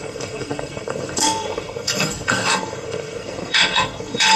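Metal ladle knocking and scraping against the inside of a pressure cooker while skimming scum off boiling mutton: a few sharp clinks with a brief ring, the loudest two near the end.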